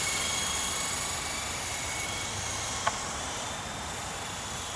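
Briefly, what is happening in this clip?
Esky Honeybee CP2 electric RC helicopter in flight.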